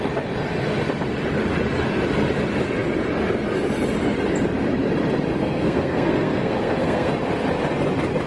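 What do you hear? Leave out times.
Mixed freight train of tank cars, lumber flatcars and boxcars rolling past close by: steady rumble of steel wheels on the rails, with no let-up.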